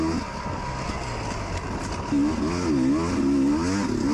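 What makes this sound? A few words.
dirt bike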